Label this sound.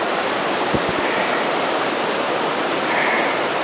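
river rapids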